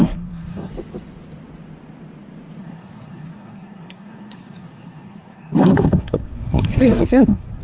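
A woman's wordless voice, wavering in pitch, about six and a half seconds in, just after a loud knock of handling on the kayak or gear about five and a half seconds in; before that only faint outdoor background.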